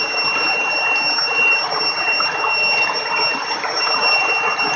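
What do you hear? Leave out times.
Shallow rocky stream running and splashing over stones, a steady noise of moving water, with a thin steady high-pitched whine over it.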